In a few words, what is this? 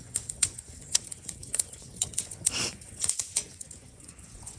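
clicks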